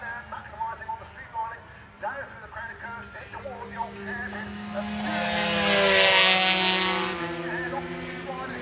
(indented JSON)
{
  "title": "Unnamed Road, Derby, UK - british motorcycle grand prix 2007 ... 125 qualifying 2 ...",
  "date": "2007-06-23 13:10:00",
  "description": "british motorcycle grand prix 2007 ... 125 qualifying 2 ... one point stereo mic to minidisk ...",
  "latitude": "52.83",
  "longitude": "-1.37",
  "altitude": "81",
  "timezone": "Europe/London"
}